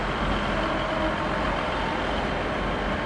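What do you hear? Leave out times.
GWR diesel multiple unit running past, a steady rumble of engine and wheels on the rails that swells and eases off.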